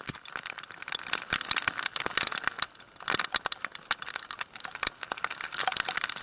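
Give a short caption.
Rain striking the camera.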